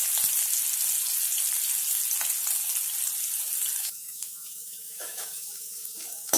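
Green chillies and crushed garlic sizzling in hot oil in an aluminium kadai, a steady hiss that drops away sharply about three and a half seconds in. Two sharp knocks near the end.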